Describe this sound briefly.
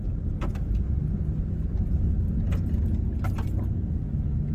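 Inside a pickup truck's cab crawling over a rough dirt trail: a steady low engine and road rumble, with loose things in the cab rattling and clicking now and then as the truck jolts.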